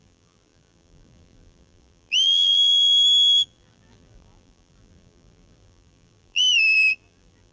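Sheepdog handler's whistle commands to the working dog: one long whistle that rises quickly and then holds steady, and about three seconds later a short whistle that rises and falls.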